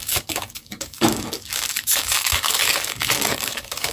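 Foil wrapper of a Pokémon card booster pack crinkling and tearing as the pack is opened, a dense irregular run of small crackles.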